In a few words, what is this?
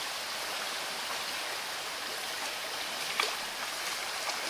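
stream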